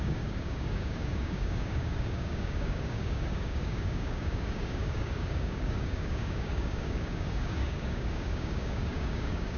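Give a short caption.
Huka Falls on the Waikato River: a great volume of water rushing out of a narrow rock ravine and over the falls into the pool below, a loud, steady rushing with no let-up.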